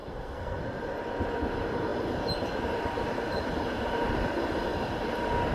Sound effects > Vehicles
Tram 2025-11-02 klo 13.27.56
Sound recording of a tram passing by. Recording done in Hallilan-raitti, Hervanta, Finland near the tram line. Sound recorded with OnePlus 13 phone. Sound was recorded to be used as data for a binary sound classifier (classifying between a tram and a car).